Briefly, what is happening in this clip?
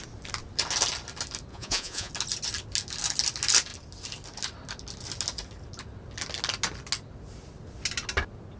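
Plastic snack wrapper crinkling in several bursts as a wrapped snack is picked up and handled.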